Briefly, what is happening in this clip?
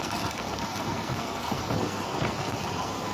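Suzuki V-Strom DL650's V-twin engine running under way.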